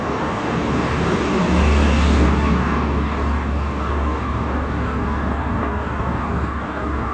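A box truck drives past on the street, louder for a moment about one and a half seconds in, over a steady low hum of traffic.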